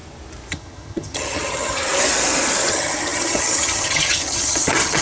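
Kitchen tap turned on about a second in, water running and splashing over a plastic cutting board being rinsed in the sink. A few sharp knocks near the end.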